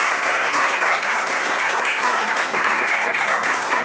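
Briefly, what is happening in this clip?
A group of people applauding.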